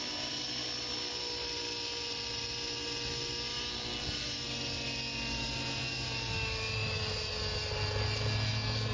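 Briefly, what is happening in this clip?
JR Vibe 90 RC helicopter's nitro engine and rotor head running hard in 3D flight: a continuous high whine whose pitch dips and recovers again and again during tic-toc manoeuvres.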